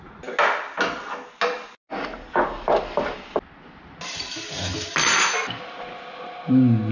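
Cutlery and dishes clattering: a quick series of sharp clinks and knocks, then a brief noisy scrape, and a low steady hum near the end.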